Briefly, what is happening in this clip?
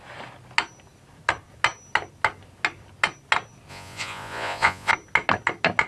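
Irregular clicks, taps and light metal clinks of a hand tool working at a van's A/C compressor clutch, coming in clusters with short pauses between.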